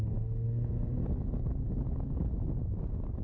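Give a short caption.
Toyota MR-S's swapped-in 2ZZ 1.8-litre four-cylinder engine heard from inside the cabin.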